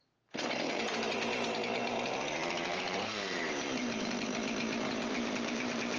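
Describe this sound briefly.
Two-stroke chainsaw engine running steadily on the bench while brake cleaner is sprayed around its crankcase to test for an air leak.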